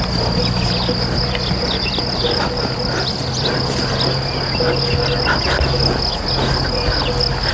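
Crickets chirring in a continuous, steady high-pitched drone, with one sharp click a little before six seconds in.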